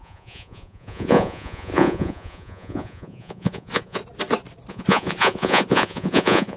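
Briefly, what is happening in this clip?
Hands unpacking snack packaging: cardboard boxes and plastic wrappers crinkling and rustling, with scattered sharp taps and clicks as a cookie tin is handled and opened.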